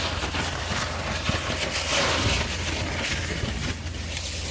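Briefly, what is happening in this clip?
High-pressure water jet of an Aquajet Aquacutter 710V hydrodemolition robot blasting concrete from a quay wall: a loud rushing hiss of spray gushing and splashing into the sea, swelling now and then. A steady low hum runs underneath.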